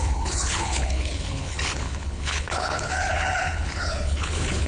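Rooster crowing faintly about three seconds in, over a steady low rumble, with a few sharp clicks.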